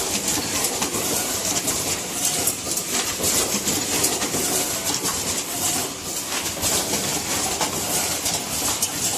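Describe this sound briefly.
Automatic power-cord crimping machine running: a steady, dense clatter of many quick mechanical clicks and rattles.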